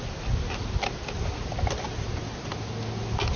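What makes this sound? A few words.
minnow trap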